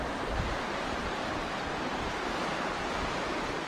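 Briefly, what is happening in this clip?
River water rushing: a steady, even hiss of flowing water, with an irregular low rumble of wind on the microphone underneath.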